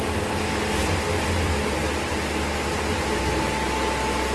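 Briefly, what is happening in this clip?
Steady machine hum, low and swelling slightly, with a faint constant whine above it.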